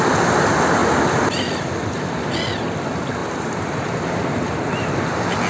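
Gulls calling, a few short high cries, over a steady rush of rough surf and wind. The rush drops a little about one and a half seconds in.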